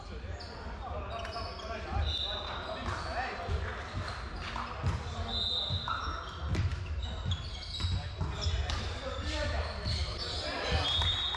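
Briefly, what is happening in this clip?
Indoor volleyball play: the ball being struck and bouncing at irregular moments, with short high squeaks of sports shoes on the wooden court and players calling out, all echoing in a large sports hall.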